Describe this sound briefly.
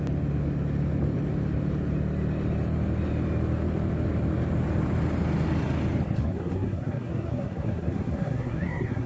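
Motorcycle engine running steadily while riding at cruising speed, with wind noise on the microphone.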